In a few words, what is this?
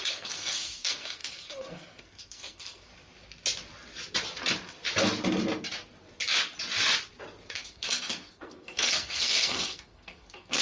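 trowel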